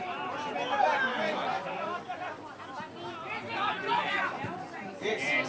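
Overlapping, indistinct voices calling out and chattering around a football ground as play goes on, with no clear words.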